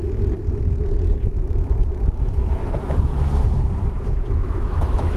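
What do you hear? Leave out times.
Cars passing on the road alongside, over a steady low wind rumble on the microphone of a moving bicycle.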